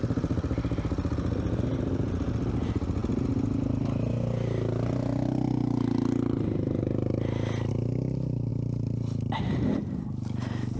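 AJP PR7 single-cylinder motorcycle engine running steadily at idle while the bike lies on its side, with a few knocks and scrapes near the end.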